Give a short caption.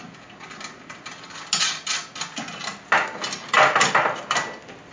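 Thin 4130 steel armour plates clinking, rattling and scraping against each other and the workbench as they are handled and fitted together. The clatter comes in irregular spells with short quiet gaps.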